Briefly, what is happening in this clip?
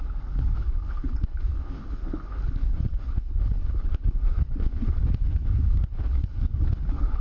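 Muffled low rumble of water moving against an underwater camera, with a few scattered faint clicks.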